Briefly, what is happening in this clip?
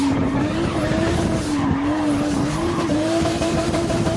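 Nissan Silvia drift car heard from inside the cabin, its engine held at high revs and dropping and climbing again with each throttle lift while the car drifts, with tyres squealing and scrubbing underneath.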